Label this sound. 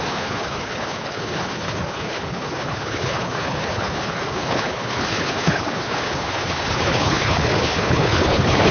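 ocean waves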